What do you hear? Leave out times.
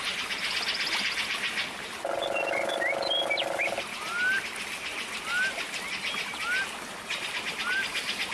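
Amazon rainforest ambience: a faint chorus of animal calls in fast pulsing trills.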